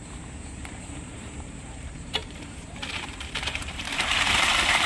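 Wet concrete sliding out of a tipped wheelbarrow and pouring into a dug footing trench: a rough, rushing pour that starts about three seconds in and grows loud. A single sharp click comes shortly before it.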